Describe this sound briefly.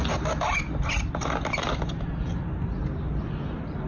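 Plastic end cap of a Frankford Arsenal rotary tumbler drum being unscrewed by hand.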